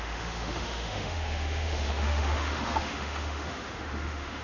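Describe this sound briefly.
A car driving past close by on a wet street.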